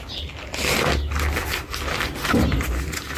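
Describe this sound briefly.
Thin plastic pouch, made from a shopping bag, crinkling and rustling as it is handled and pressed flat, with a few sharp clicks.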